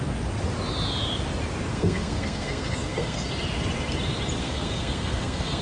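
Outdoor ambience: birds chirping now and then over a steady low rumble. About two seconds in comes a light knock, a mug being set down on a wooden deck railing.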